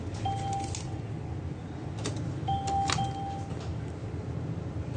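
ATM beeping with keypad and mechanism clicks: one short beep about half a second in, then two beeps in quick succession around three seconds in, as the machine ends the transaction and prompts for the card to be taken. A steady low machine hum runs underneath.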